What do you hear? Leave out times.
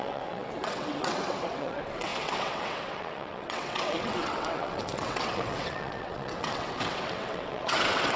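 Badminton rally: rackets striking the shuttlecock again and again, with sharp hits and the thud of players' footwork on the court, and voices in the background.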